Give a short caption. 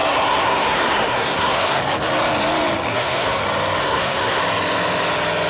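A lifted mud truck's engine running hard at high, steady revs through a mud trench.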